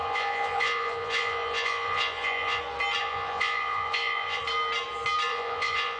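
Church bells ringing in a fast, uneven run of strikes, about three a second, each strike leaving the bells' tones ringing on.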